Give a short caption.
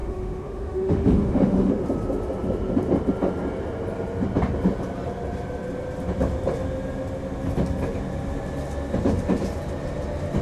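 Hankyu 3300 series resistance-controlled electric train running, heard aboard the car: the traction motor whine rises slowly in pitch as the train gathers speed away from Nagaoka-Tenjin.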